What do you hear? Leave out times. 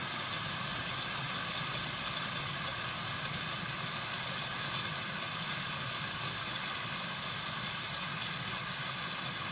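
Fountain jets splashing down into their basin: a steady, even hiss of falling water.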